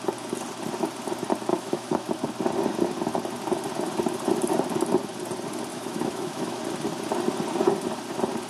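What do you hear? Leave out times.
Optical soundtrack of hand-made 16mm film reading taped and inked materials as sound: a continuous, grainy buzz full of small crackles and pops.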